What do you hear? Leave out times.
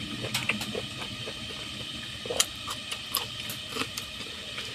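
Eating rice by hand from a stainless steel plate: fingers squishing and mixing rice with curry against the plate, with scattered small clicks and chewing.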